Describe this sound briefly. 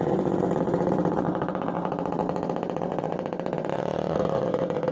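Straight-piped 21.2 cc Echo two-stroke string-trimmer engine driving an RC boat, running at high revs.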